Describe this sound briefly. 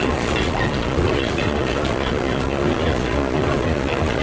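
Steam-powered cider mill machinery running, a steady mechanical clatter with many small knocks and clicks.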